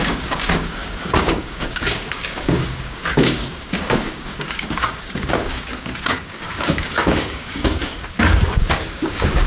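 Footsteps on gritty, debris-strewn stone steps: irregular scuffs and crunches, about one or two a second, with a heavier thud near the end.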